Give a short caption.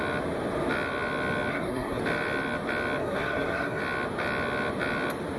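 Automated conformal-coating dispensing robot running over a steady machine noise.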